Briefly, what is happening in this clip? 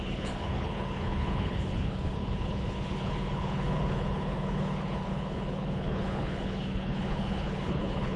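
54 hp Yanmar marine diesel inboard running steadily at about 2,200 RPM, driving the sailing yacht under way: an even low drone with a thin steady whine above it.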